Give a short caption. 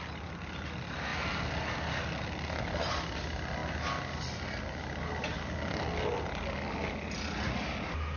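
Stainless steel tumblers clinking and clattering against one another in irregular metallic knocks, over the steady low hum of a polishing lathe's motor.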